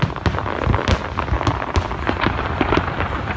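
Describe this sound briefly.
Aerial firework shells bursting in a dense barrage: many sharp cracks and booms in quick succession over a continuous low rumble.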